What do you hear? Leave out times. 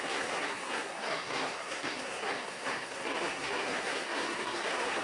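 Steady rush of river water flowing over stones, swelling and easing slightly.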